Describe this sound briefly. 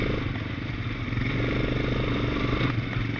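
Quad bike (ATV) engine running steadily at low speed while the bike is ridden over a dirt track, with mild surges as the throttle changes.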